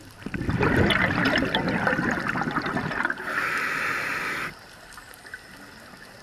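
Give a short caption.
Scuba diver breathing through a regulator underwater.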